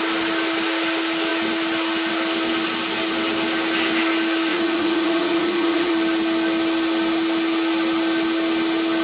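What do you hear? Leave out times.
Abrasive blast cabinet: a steady hiss of compressed air and grit from the blast nozzle, stripping rust off a pressed-steel toy airplane wing, with a steady hum underneath.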